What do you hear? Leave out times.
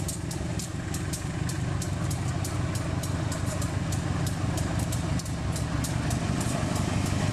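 Diesel locomotive hauling a passenger train slowly out of the station, its engine running with a steady low hum that grows louder as it draws near. Frequent sharp clicks ring out over the hum.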